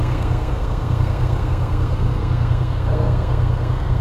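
Motorcycle engine running with a steady low rumble while the bike rides along, heard from a helmet-mounted camera.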